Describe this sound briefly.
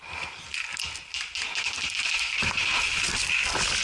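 Hurried footsteps on the forest floor, crunching twigs and litter, with clothing and gear rustling.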